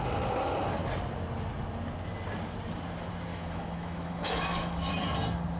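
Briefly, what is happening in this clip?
Hydraulic demolition excavators' diesel engines running steadily. Several sharp cracks and crashes come as concrete is broken off a multi-storey concrete building frame.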